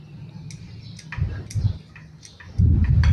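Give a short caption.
A spoon stirring a chickpea salad in a glass bowl: scattered light clicks and taps against the glass.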